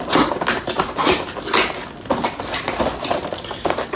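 Irregular light clicks and rustles of a small cardboard box and its packaging being handled and opened.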